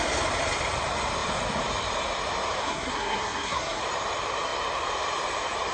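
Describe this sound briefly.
Royal Scot, an LMS Royal Scot class 4-6-0 steam locomotive, approaches and passes at speed.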